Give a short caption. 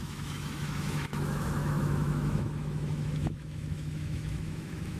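High-speed railway comprehensive inspection train rolling past close by under its own electric power from the overhead catenary.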